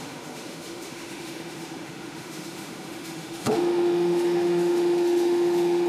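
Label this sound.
hydraulic pump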